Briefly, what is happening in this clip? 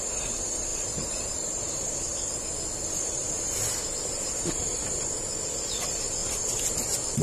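Steady high-pitched chorus of insects, with a few faint knocks and rustles.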